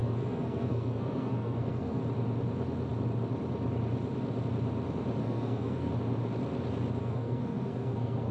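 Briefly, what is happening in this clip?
Several NS 2400-class diesel-electric locomotives running in multiple, pulling a long train of wagons, with a steady engine drone and a regular low throb.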